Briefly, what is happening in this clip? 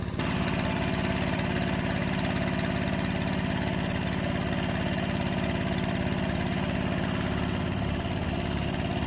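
Engine of a two-wheel hand tractor (motor plough) running steadily under load as it pulls steel mud wheels through a flooded rice paddy.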